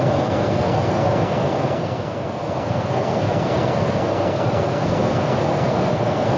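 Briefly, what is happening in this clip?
Aircraft engine and rushing-air noise heard from inside the camera aircraft in flight. It starts as an even rushing noise.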